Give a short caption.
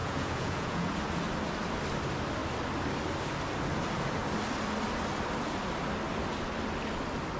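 Steady, even rush of flowing creek water.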